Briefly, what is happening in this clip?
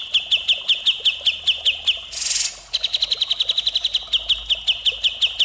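Grey-cheeked bulbul (cucak jenggot) singing harsh, rasping rattles ('mbeset kasar').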